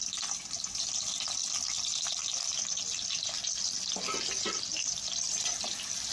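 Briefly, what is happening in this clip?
Sliced onions sizzling and crackling in hot mustard oil in a kadai, starting suddenly as they hit the oil.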